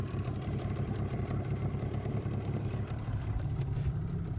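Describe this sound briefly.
Boat outboard motor running steadily at low trolling speed, a constant low drone.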